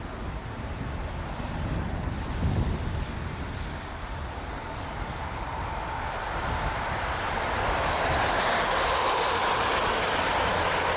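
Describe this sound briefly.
Jet engines of an Airbus A320 running as the airliner moves past on the ground.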